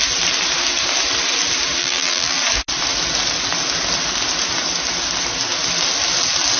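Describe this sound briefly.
Chopped pak choi sizzling in hot oil in a wok, stirred with a silicone spatula. After a few light clicks.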